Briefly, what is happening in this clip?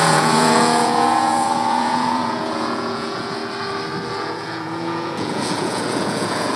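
Two-stroke petrol ZDZ engine and propeller of a 2.2 m radio-controlled Pitts biplane running at flying speed.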